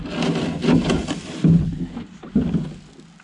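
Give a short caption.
Canoe on the water: paddle strokes and splashing with irregular knocks against the hull.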